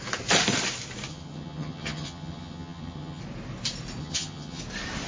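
Something dropped into a plastic-lined trash can with a short clatter about half a second in, followed by a few light metallic clicks and jingles near the end.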